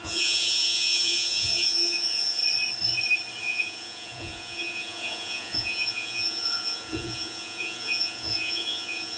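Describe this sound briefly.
Cylinder hone running inside an S44 engine's cylinder liner.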